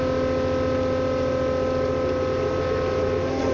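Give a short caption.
Cat 390F excavator's C18 diesel engine and hydraulic pumps working hard at a steady, unchanging pitch.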